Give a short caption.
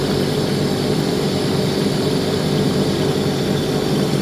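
Covered pan of shrimp in garlic butter simmering, its bubbling under a steady mechanical hum that holds one even pitch throughout.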